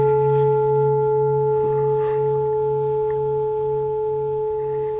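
A meditation singing bowl ringing out after a single strike: one steady bright tone over a low, wavering hum, slowly fading away.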